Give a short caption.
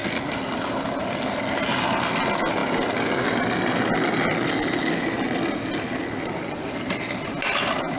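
Battery-powered Trackmaster Thomas toy engine running around plastic track, its small motor and wheels whirring steadily.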